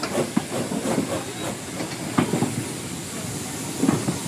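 Wooden goods wagons and a brake van rolling slowly past on the rails, with irregular clanks and knocks from the running gear, the sharpest about two and a half seconds in and near the end, over a steady hiss of steam.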